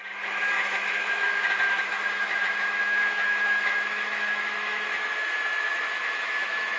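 Electric blender running steadily as it purees mango chunks with sugar, a high motor whine holding one pitch. It stops abruptly near the end.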